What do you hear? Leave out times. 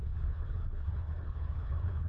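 Twin Eurojet EJ200 turbofans of a Eurofighter Typhoon at take-off power, heard from inside the cockpit: a loud, steady, deep rumble with a hiss over it through the take-off roll and lift-off.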